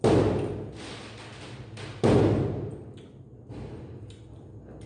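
Two heavy thuds about two seconds apart, each dying away over about a second.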